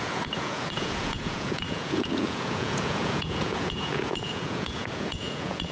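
Steel hammer striking rock to split it open for fossils: sharp blows about twice a second, each with a brief metallic ring.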